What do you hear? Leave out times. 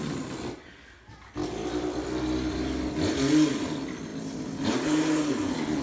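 A person imitating a chainsaw with his voice: a buzzing drone whose pitch swoops up and down like a revving engine, in about five long stretches with short pauses for breath between them.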